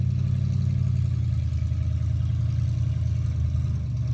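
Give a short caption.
1959 Chevrolet fire truck's engine running steadily.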